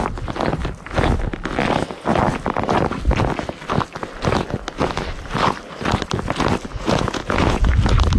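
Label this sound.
footsteps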